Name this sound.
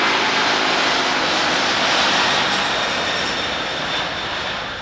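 jet airliner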